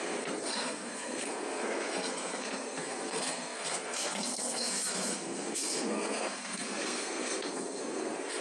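Thin steel band and a motorcycle brake shoe being handled on a workbench: scattered light clicks and taps of metal on metal, thickest in the middle, over a steady background noise.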